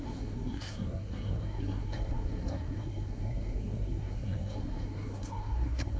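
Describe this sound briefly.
Hermetic compressor of a commercial refrigerated cabinet running with a steady low hum, with scattered light clicks and knocks over it.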